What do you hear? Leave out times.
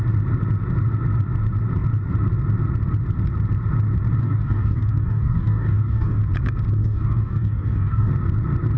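Steady, loud rumble of wind and road noise picked up by a camera on the handlebars of a road bike riding at speed in a group paceline.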